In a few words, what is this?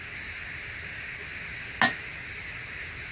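canvas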